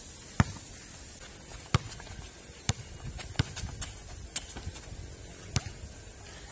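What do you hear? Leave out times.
Basketball bouncing on a concrete court and hitting the backboard and rim during one-on-one play.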